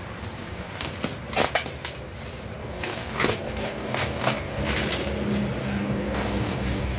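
Black plastic parcel wrapping and bubble wrap rustling and crinkling as it is pulled open by hand, in irregular crackles and rips, over a steady low hum.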